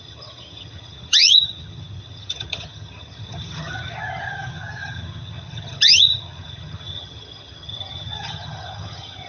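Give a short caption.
Female canary calling.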